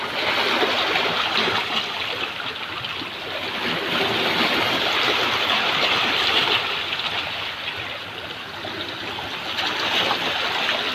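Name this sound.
waves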